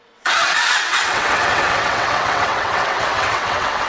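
2004 Yamaha Road Star Silverado's air-cooled V-twin engine starting: a sudden loud catch with a few sharp firing pulses about half a second in, then running steadily.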